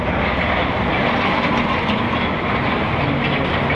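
Steady road noise of a car driving slowly, heard from inside the cabin: a low engine hum under tyre rumble and rushing air.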